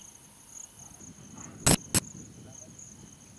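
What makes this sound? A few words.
insects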